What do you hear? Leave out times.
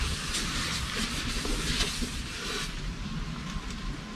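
Paper shop towel wet with brake cleaner being rubbed over a motorcycle engine case cover: faint, uneven rubbing and scuffing.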